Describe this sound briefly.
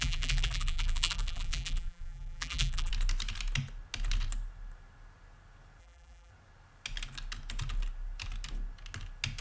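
Typing on a computer keyboard: runs of fast key clicks broken by short pauses.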